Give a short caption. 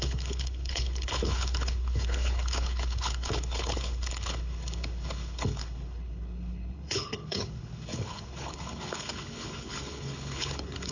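Crumpled kraft packing paper crinkling and tearing as it is cut with scissors and pulled off clear glass bowls, with sharp clicks and knocks of glass and paper handling throughout.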